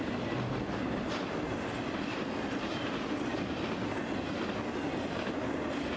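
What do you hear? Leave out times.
Intermodal freight train of double-stack container cars and trailer-carrying flat cars rolling past close by at speed. Its wheels on the rails make a loud, steady rumble, with irregular clicks as they pass over rail joints.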